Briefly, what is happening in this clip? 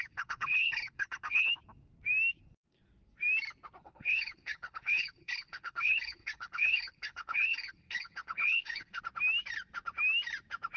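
Grey francolin (teetar) calling.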